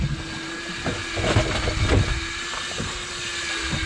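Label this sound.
boat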